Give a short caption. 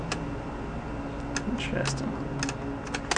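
Hands rummaging through clothing and belts in a plastic storage tote.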